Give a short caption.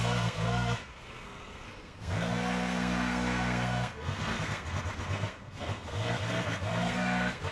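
Gas backpack leaf blower engine running at steady full throttle.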